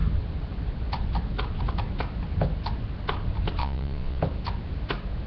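Irregular, fairly quiet clicks from a computer keyboard, about two or three a second, over a steady low hum.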